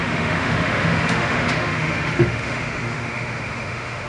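A large kitchen knife is set down on a wooden cutting board with a sharp click, over a steady low mechanical hum; a dull thump comes about two seconds in.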